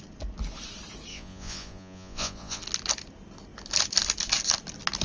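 Scissors snipping open foil-wrapped Topps Japan Edition trading card packs, a string of irregular crisp snips with the wrappers crinkling as they are handled.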